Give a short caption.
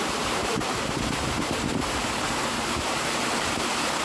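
Small waterfall pouring over sandstone ledges into a rock pool, a steady rush and splash of water.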